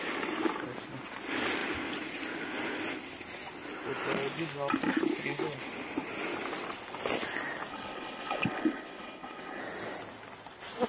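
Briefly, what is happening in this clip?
Footsteps and brushing through grass and ferns on a forest floor: soft, irregular rustles while walking.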